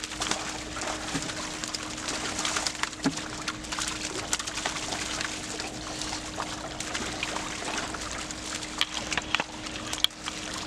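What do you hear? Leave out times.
Live fish thrashing and splashing in a hand-held net full of water: a dense run of splashes and wet slaps over a steady low hum.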